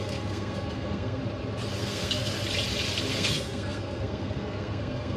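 A kitchen tap running for about two seconds, starting about two seconds in, over a steady low hum.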